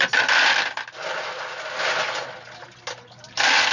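A mass of small bagongon sea-snail shells being rubbed and stirred by hand in a plastic basin of water, the shells clattering and swishing as they are washed. It comes in three loud bursts, near the start, about two seconds in, and near the end.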